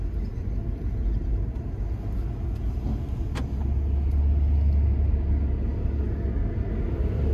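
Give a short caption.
Car running on the road, heard from inside the cabin.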